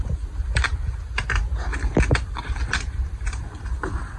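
Irregular crisp clicks and crackles of green corn leaves being unrolled and peeled apart from the whorl by hand, with the loudest snap a little after two seconds in.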